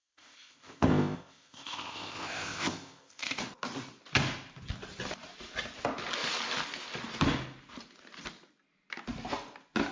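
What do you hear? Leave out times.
Cardboard boxes being handled and opened by hand: dull thunks of boxes and lids set down and knocked, between stretches of cardboard scraping and rustling.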